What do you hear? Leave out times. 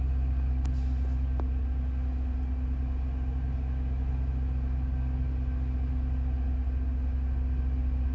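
A school bus's rear-mounted CNG engine running steadily on fast idle, heard inside the bus, while its air compressor builds brake air pressure back up after a tank was drained.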